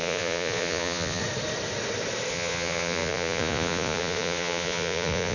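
Electric go-karts racing laps on an indoor track, giving a steady, even whirr with a constant whine, with no single event standing out.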